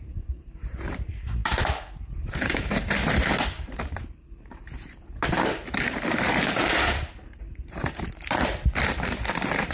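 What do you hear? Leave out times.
Plastic DVD and Blu-ray cases clacking against one another and a woven plastic IKEA bag rustling as hands rummage through the pile, in irregular bursts with sharp clicks.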